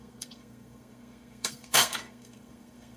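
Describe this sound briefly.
Metal spoon clinking against a container.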